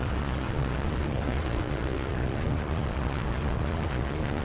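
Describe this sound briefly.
Heavy wind rushing over the microphone of a Kawasaki Z250 ridden at about 120 to 140 km/h, with its parallel-twin engine running at high revs under the wind as the speed builds. The rush is loud and unbroken.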